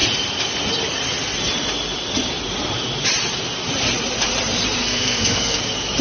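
DB-51/62 contact-heat thermoforming machine running automatically while forming and cutting BOPS round lids: a steady mechanical running noise with a faint high whine and repeated short hisses of air, the loudest about three seconds in.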